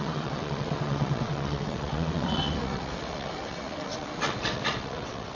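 Restaurant room noise: a steady low rumble with faint background voices, and a few sharp clinks about four and a half seconds in.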